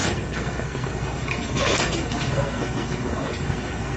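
Metal ladle scraping cooked pasta out of a plastic colander into a pot of soup: a couple of short, soft scrapes, one at the start and one about two seconds in.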